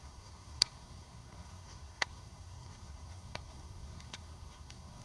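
Steady low open-air rumble with five faint, sharp clicks spaced a second or so apart.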